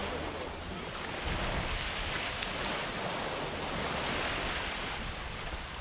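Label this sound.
ocean waves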